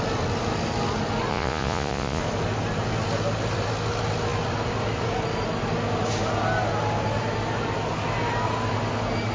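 Crowd of people talking in the street over the steady low drone of a large truck engine running, with occasional distant raised voices.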